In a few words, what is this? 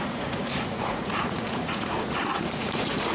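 horse hooves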